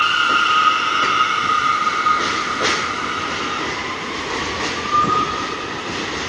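A New York City Subway train of the newer stainless-steel type pulling out along elevated track, with rumbling wheels and a high steady whine that fades as it recedes. There is a sharp clank about three seconds in and a short squeal about five seconds in.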